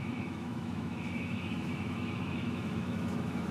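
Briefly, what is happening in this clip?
Combine harvester working the corn, a steady engine and machinery drone that grows gradually louder as it comes closer.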